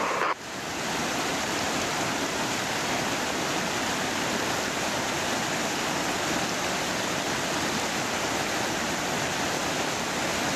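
Glacial meltwater stream rushing over rocks: a steady, loud rush of water, with a brief dip about half a second in.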